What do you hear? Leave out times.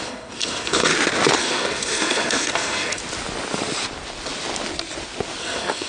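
Hands working a winter tip-up at an ice hole and hauling the fishing line up through it: irregular rustling, scraping and crackling with scattered sharp clicks.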